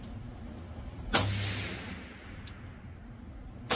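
Two suppressed rifle shots about two and a half seconds apart, the first about one and a half seconds in and the second near the end, with faint clicks between them. The rifle is a piston-converted AR-15 with its adjustable gas block set five turns into bleed-off for the suppressor, so it cycles cleanly.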